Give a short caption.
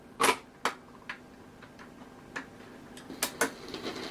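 BSR automatic record changer running through its change cycle.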